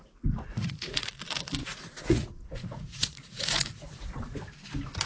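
A piece of foam being torn and worked into shape by hand: an irregular run of short scratchy tearing and rustling sounds.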